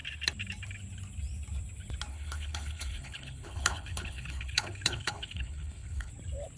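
Metal spoon stirring soup in an enamel bowl, clinking against the bowl in quick irregular taps with the liquid sloshing.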